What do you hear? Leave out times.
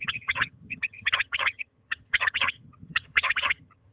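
Common quail (batair) calls: short, sharp notes repeated rapidly in quick runs with barely a pause between them.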